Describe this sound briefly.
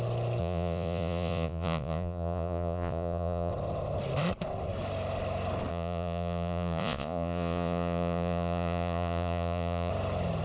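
C7 Corvette Z06's supercharged LT4 V8 exhaust, through American Racing long-tube headers and a catted X-pipe, close to the rear of the car while driving. The revs sag.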